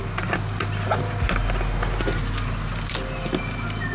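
A plastic juice bottle being handled after pouring: a few short, light knocks and clicks, the sharpest about one and a half seconds in, as it is capped and set down beside a mug. A steady high buzz of insects runs underneath.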